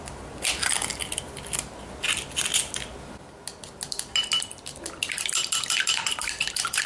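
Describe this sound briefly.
A silicone spatula mixing thick muffin batter of creamed butter, sugar and egg in a glass bowl, scraping and squelching against the glass.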